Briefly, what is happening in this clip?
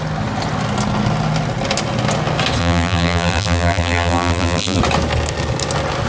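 Muffled rumbling and rubbing on the microphone of a handheld camera being moved about, with low indistinct voices.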